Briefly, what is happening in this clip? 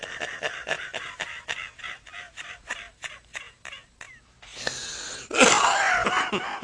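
An elderly man laughing hard.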